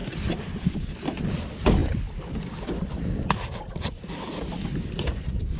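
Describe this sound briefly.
Irregular knocks and thumps of someone moving about on a small fishing boat and handling gear, with wind on the microphone.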